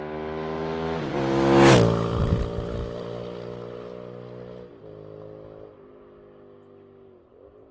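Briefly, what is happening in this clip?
Suzuki SV650S V-twin through a Laser Duo-Tech titanium slip-on exhaust, approaching under acceleration and climbing in pitch through the gear changes.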